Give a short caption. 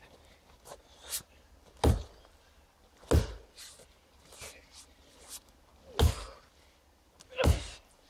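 Fiskars axe chopping into the trunk of a standing tree to fell it.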